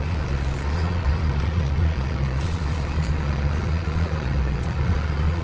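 Steady low rumble of a moving Indian Railways passenger train heard from inside a sleeper coach, with a few faint clicks.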